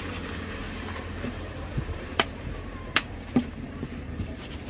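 A few short, sharp clicks, four of them between about two and three and a half seconds in, over a steady low hum.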